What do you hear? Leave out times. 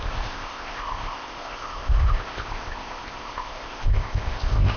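Steady rush of a stream running over stones, with a few low thumps in the first part and occasional light clicks.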